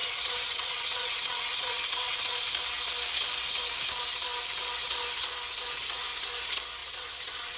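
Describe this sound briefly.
Battery-operated Fire Man V toy's small motor and plastic gearing whirring with a steady whine and a fast rattling click as the fireman figure climbs the plastic ladder.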